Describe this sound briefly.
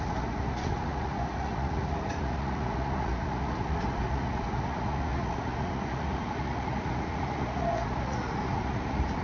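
Odakyu Odawara Line electric commuter train running at speed, heard from inside the carriage: a steady running noise of wheels on rails, with a few faint clicks.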